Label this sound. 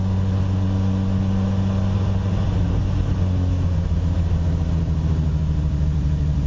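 motorcycle engine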